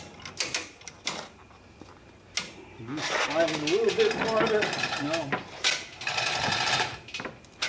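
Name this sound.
come-along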